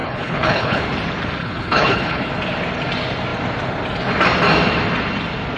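Steady industrial noise from a steel-shell induction furnace melting steel, broken by sudden noisy surges about half a second in, near two seconds in, and again between four and five seconds in.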